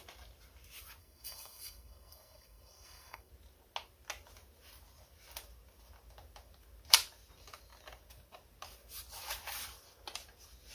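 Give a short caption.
Scattered sharp plastic clicks and taps from a TBS Tango 2 radio controller's clear plastic case as its back plates are pressed onto their tabs one at a time.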